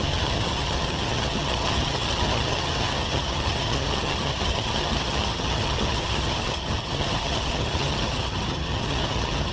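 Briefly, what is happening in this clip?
Heavy rain drumming on a car's roof and windscreen, heard from inside the cabin, over the steady rumble of the engine and tyres on a wet road.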